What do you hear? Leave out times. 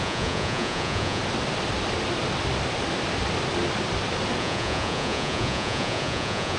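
Nachi Falls, a tall single-drop waterfall, giving a steady rush of falling water.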